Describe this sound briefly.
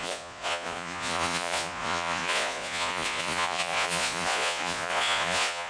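Irregular knocking and clattering as aluminium gutters and trim are pried off a wooden porch roof.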